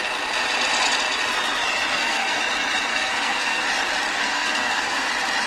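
Jeweller's gas torch burning with a steady hiss, its flame heating a silver ring's joint to melt and flow the solder.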